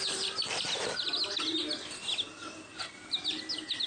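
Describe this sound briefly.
Young chicks peeping rapidly and without pause, with a hen's low clucks underneath.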